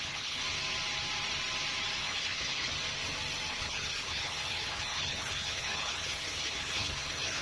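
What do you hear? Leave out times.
Vertical band sawmill running and ripping wadang timber lengthwise: a steady, unbroken noise of the band blade cutting through the wood, with the machine's low hum beneath.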